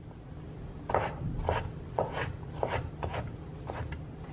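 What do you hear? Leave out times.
Chef's knife on a wooden cutting board: a few heavy knocks as garlic cloves are crushed under the blade.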